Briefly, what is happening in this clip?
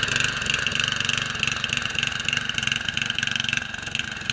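Small engine of a homemade Craftsman 6x4 garden tractor running steadily.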